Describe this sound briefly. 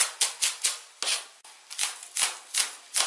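Kitchen knife finely chopping shallots on a plastic cutting board.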